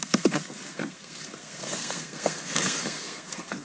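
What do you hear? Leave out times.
Paddle strokes from an Ascend H12 hunting kayak: the paddle splashes in the water, with a few sharp knocks against the boat.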